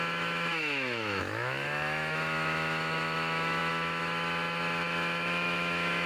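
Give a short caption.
Zenoah Komatsu G3K brush cutter's 33cc two-stroke engine revved up to a high, steady pitch.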